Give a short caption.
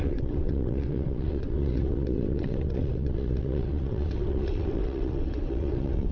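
Wind rumbling over the on-board camera microphone while a cyclocross bike rides fast over dirt, its tyres and frame giving a constant rattle of small clicks and knocks.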